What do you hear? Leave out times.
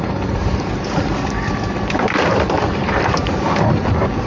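Small boat's motor running steadily under wind and water noise, with scattered knocks and rattles as a lobster pot is handled at the side of the boat.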